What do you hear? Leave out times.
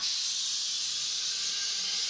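Three-spindle STM1325-3T CNC router spindle running at speed and routing a groove profile into a wooden cabinet door panel: a loud, steady cutting hiss with a thin high whine.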